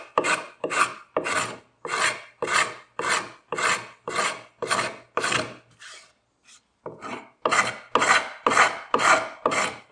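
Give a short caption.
Hand carving tool cutting into a walnut stool seat.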